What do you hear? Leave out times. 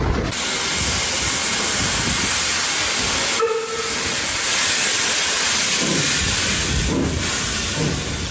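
Steam hissing loudly from the C17 974 steam locomotive.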